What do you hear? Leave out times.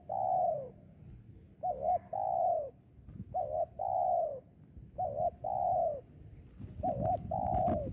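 Spotted dove cooing.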